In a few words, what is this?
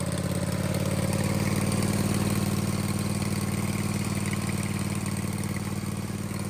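mud mower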